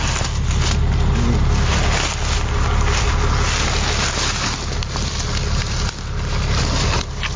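Steady low rumble of an idling truck engine under dense crackling and rustling, a close, continuous crunching noise like brush or twigs being crushed.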